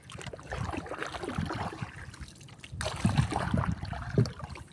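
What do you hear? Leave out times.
Sea water lapping and sloshing against the hull of a small outrigger boat, in uneven surges.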